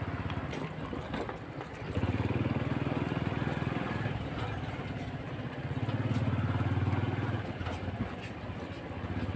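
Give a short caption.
Small motorcycle engine running while riding along a street, the engine sound swelling and easing several times with the throttle over a steady rush of road and wind noise.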